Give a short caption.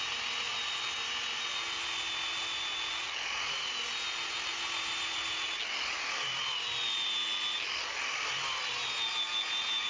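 Electric angle grinder with an abrasive disc grinding a forged machete blade. The motor whine wavers as the blade is pressed to the disc.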